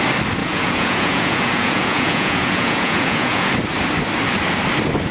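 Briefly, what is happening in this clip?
Steady rush of a mountain waterfall tumbling over rocks.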